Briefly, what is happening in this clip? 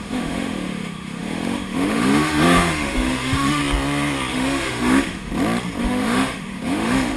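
Yamaha YZ250F dirt bike's single-cylinder four-stroke engine under riding load, revving up and down again and again as the throttle is worked through the sand.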